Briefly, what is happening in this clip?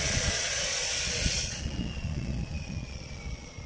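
Wind buffeting the microphone under a steady high hiss.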